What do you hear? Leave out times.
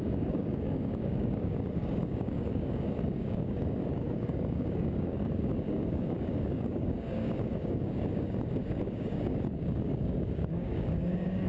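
Snowmobile engine running under way, loud and steady over a dense noisy rumble.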